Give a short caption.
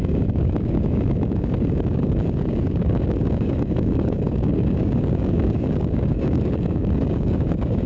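Open-top Mazda MX-5 driven hard on track: loud, steady wind buffeting on the microphone mixed with engine and tyre noise.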